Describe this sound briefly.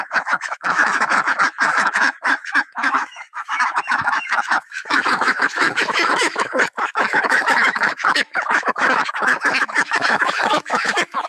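A flock of domestic ducks, mallard-type and white Pekin, quacking non-stop at close range, with many short, rapid calls overlapping.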